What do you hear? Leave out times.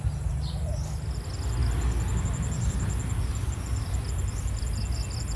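Insects chirping outdoors in fast, even high-pitched pulse trains, some in short repeated groups, over a steady low rumble.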